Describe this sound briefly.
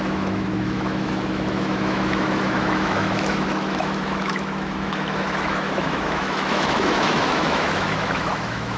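Shallow seawater sloshing and washing around a wader's legs over rocks, with wind on the microphone and a steady low hum underneath.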